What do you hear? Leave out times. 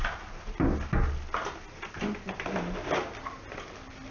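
Thumps and knocks of exercise-bike parts and styrofoam packing being handled and set down while unpacking from the shipping box.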